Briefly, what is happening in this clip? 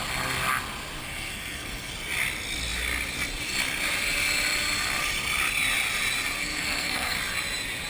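A helicopter flying over and around the camera.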